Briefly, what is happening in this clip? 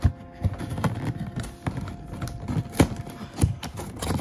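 A cardboard figure box and its plastic packaging being handled and pulled apart by hand: irregular knocks, clatters and rustles against a tabletop.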